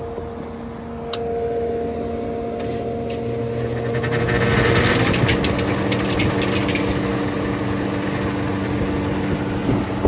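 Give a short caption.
Belt-driven restaurant exhaust hood fan with a new 110-volt motor starting up.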